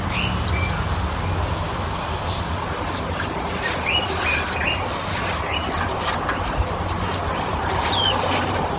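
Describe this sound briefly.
Small birds chirping in short, high calls, on and off, over steady outdoor background noise.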